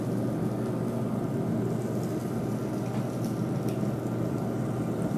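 Beef grilling on a tabletop grill: a steady sizzle with a few faint pops.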